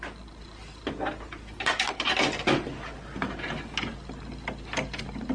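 Hard plastic clicks and taps from fitting a guide tube into a 3D printer's extruder module, with a cluster of sharp clicks about one and a half to two and a half seconds in and lighter ticks after, over a faint steady low hum.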